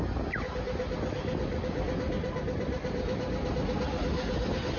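City bus engine running as the bus drives across the junction and passes close by, a steady hum over low traffic rumble, with a short high squeak about half a second in.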